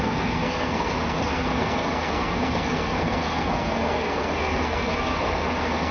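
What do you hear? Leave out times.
Taiwan Railways passenger carriage running along the line, heard from its open end door: a steady rumble of wheels on the rails, with a few faint clicks.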